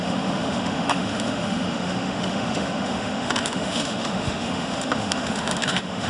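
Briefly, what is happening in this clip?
Light cardboard and paper crinkling, with many small irregular clicks and crackles, as a small printed cardboard box is folded and set up by hand, over a steady background hum.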